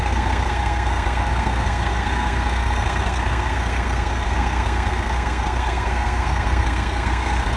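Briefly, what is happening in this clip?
Diesel engine of an NJ Transit coach bus idling steadily with a constant whine.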